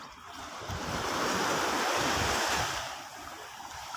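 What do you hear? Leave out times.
Sea waves breaking and washing up a sandy beach.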